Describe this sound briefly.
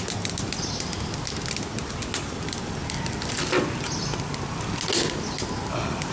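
Wood fire crackling in a metal box grill.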